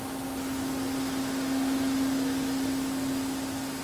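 A steady low hum-like tone that swells to its loudest about two seconds in and eases back near the end, over faint room hiss.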